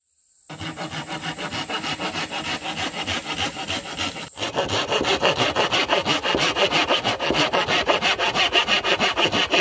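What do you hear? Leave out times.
Hand saw cutting across a thick green bamboo culm, steady back-and-forth strokes.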